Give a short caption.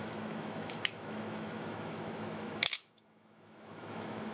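Sharp metallic clicks from a hand handling Italian swing-guard switchblades.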